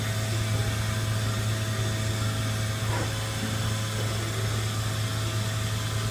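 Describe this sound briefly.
Hitachi-Seiki HG-400III horizontal machining center milling parts, its spindle and cutter running steadily through the cut with a constant low hum.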